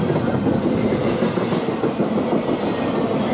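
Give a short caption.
Double-stack intermodal container train passing at speed: a steady, loud rumble and clatter of steel wheels on rail, with clickety-clack over the rail joints.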